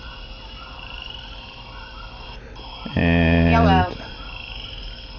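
Looping animal-sound background track from the app: a steady chorus of high calls, with one loud, low, croaking call lasting about a second, about three seconds in.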